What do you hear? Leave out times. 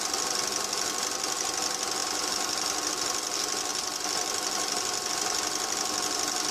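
Metal lathe running steadily in reverse, spinning a rebuilt Lucas K2F twin magneto on a test rig, with a fast, even ticking as the magneto fires two test spark plugs.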